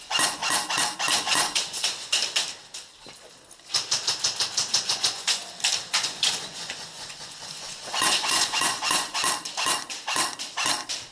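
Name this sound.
airsoft gun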